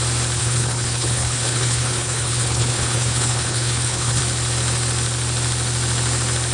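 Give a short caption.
Grizzly knife buffer/belt grinder running with a steady, even motor hum.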